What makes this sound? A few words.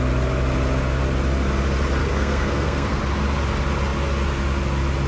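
car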